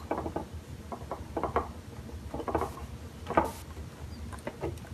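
Small screwdriver driving a long screw into a 3D-printed plastic mount on a drone's landing gear: faint, irregular clicks and scratches, with a louder click about three and a half seconds in.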